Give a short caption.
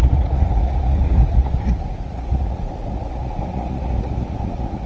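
Dirt bike engine running while riding over a rocky trail, with scattered knocks from the rough ground.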